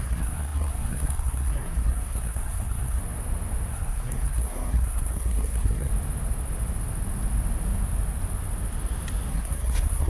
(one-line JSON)
{"title": "Bergiusstr., Neukölln, Berlin - ambience, traffic hum and crickets", "date": "2013-07-24 21:30:00", "description": "Bergiusstr., Neukölln, Berlin, the road is closed. distant traffic hum, crickets and a light breeze in poplar trees, barely audible, an angry young man.\nSonic exploration of areas affected by the planned federal motorway A100, Berlin.\n(Sony PCM D50, DPA4060)", "latitude": "52.47", "longitude": "13.46", "altitude": "34", "timezone": "Europe/Berlin"}